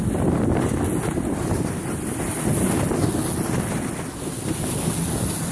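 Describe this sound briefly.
Strong wind buffeting the microphone over the rush of water along the hull of a J/70 sailboat sailing fast under gennaker in about 20–26 knots of wind.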